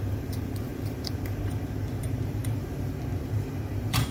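A thin wooden stick stirring espresso grounds in a portafilter basket with a dosing funnel (WDT), giving faint light ticks over a steady low hum. Near the end comes a quick run of four sharp metallic clicks and taps as the metal portafilter and funnel are handled.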